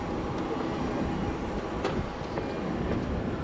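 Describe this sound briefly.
Steady loud mechanical rumble from aircraft around the airport apron.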